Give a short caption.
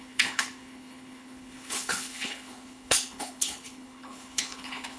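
Open Panasonic PV4250 VCR mechanism clicking and clunking irregularly as it tries to load and play a tape.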